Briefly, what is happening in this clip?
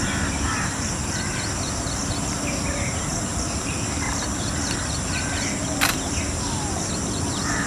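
Outdoor woodland ambience: a steady high-pitched drone of insects, with small birds calling now and then. A handful of sharp clicks stand out.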